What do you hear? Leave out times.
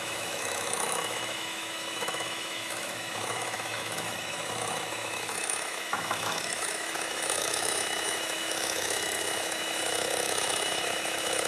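Inalsa electric hand mixer running steadily, its twin beaters whipping a liquid mix of instant coffee, sugar and hot water against a ceramic bowl, with a steady motor whine.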